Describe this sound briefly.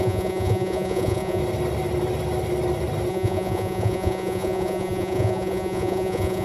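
Oil-cooled diamond-blade slab saw running with a steady hum, its power feed pushing a piece of jasper into the blade. This is the even, kind of loud sound of a normal cut, with no grinding from a broken-off piece.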